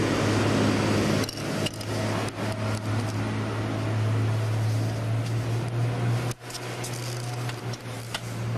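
A steady low machine hum with a broad rushing noise, heard from inside Concorde's flight deck while the aircraft is under tow. A few light knocks sound over it, and the sound briefly cuts out about six and a half seconds in.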